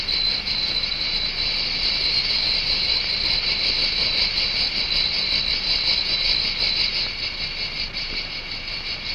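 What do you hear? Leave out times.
Steady chorus of insects chirring: a dense, high-pitched trill that goes on without a break.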